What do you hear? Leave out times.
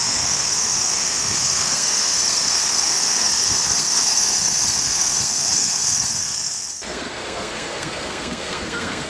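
Outdoor summer ambience dominated by a steady high-pitched drone of cicadas. Wind rumbles on the microphone beneath it, and faint voices of people about.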